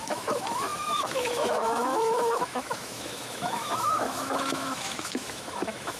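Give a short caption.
Backyard chickens clucking as they feed.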